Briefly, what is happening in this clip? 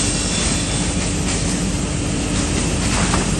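Multi-blade wood block cutting saw running steadily as blocks feed through its blades: a continuous machine drone with a low motor hum and a few brief knocks.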